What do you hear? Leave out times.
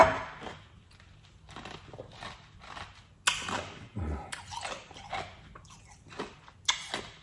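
A drink of ice water from a glass mason jar.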